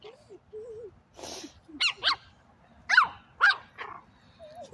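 Small puppy yapping: four short high-pitched barks in two quick pairs, with softer, lower whining grumbles before and after.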